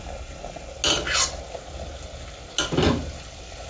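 Metal spoon scraping and clinking as chicken curry is scooped up and spooned into a tender coconut: a couple of short scrapes about a second in and another near three seconds, over a faint low hum.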